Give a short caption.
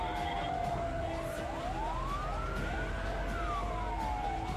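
Ambulance siren wailing.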